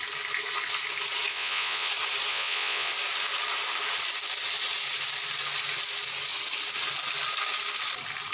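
Tomatoes, onion and green chillies frying in hot ghee in a wok, sizzling steadily as they are stirred with a silicone spatula. The sizzle eases slightly near the end.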